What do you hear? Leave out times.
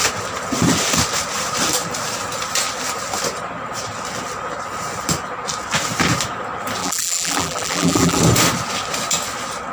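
Woven plastic sack being cut open with scissors and pulled apart: snips, crackling rustles of the stiff sacking and scattered clicks and knocks, with a faint steady hum behind.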